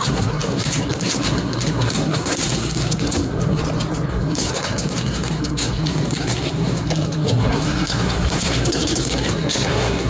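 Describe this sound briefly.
Paws scuffling on loose river-pebble gravel as a big dog and a puppy play, the stones clicking and crunching irregularly, over a steady low hum.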